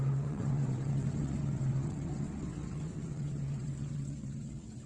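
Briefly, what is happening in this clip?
Water trickling and splashing into a small garden fishpond.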